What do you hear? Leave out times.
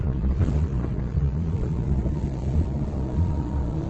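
Motorboat under way at speed: engine running with water rushing past the hull and wind on the microphone.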